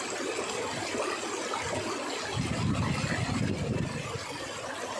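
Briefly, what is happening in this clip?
Shallow river rushing steadily over rocks. Several gusts of wind buffet the microphone.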